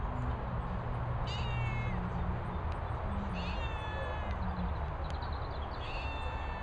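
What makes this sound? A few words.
cat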